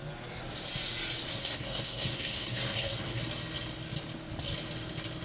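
Tinfoil arcing and burning inside a running microwave oven: a dense, high crackling hiss full of small snaps starts about half a second in, eases off briefly past the middle and comes back. Under it runs the oven's steady hum.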